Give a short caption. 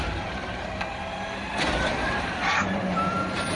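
Peterbilt 320 garbage truck with an Amrep Octo automated side-loader arm at work: the engine rumbles steadily and rises and falls in pitch again and again as the hydraulic arm lifts and dumps carts. A few sharp bangs break through, from the carts and the arm.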